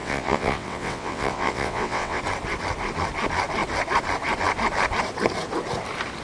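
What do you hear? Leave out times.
Hand saw cutting through a thin standing sapling near its base, in quick, even back-and-forth rasping strokes.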